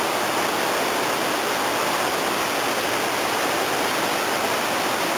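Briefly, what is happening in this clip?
Steady roar of rushing water from a waterfall and river rapids.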